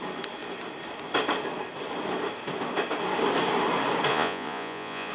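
Train running at line speed, heard from inside the leading car: wheels clacking over rail joints in a handful of sharp clicks over a steady running noise. It gets louder for a second or so past the middle.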